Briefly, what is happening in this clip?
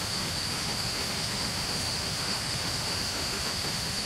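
Steady high-pitched insect chorus, buzzing without a break over a faint even hiss.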